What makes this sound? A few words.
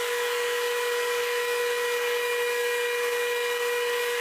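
CPU fan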